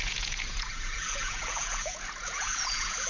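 Small splashes and trickling water against an inflatable stand-up paddleboard, with a steady high drone of insects behind.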